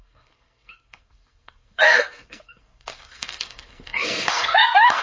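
Two young women laughing: a short squealing laugh about two seconds in, then breathy, gasping giggles, with a couple of sharp smacks near the end.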